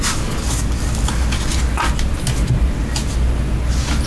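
Trading cards and booster packs being handled: faint rustling and sliding of cards over a low steady hum, with a sharp tap about two seconds in and a short rustle near the end.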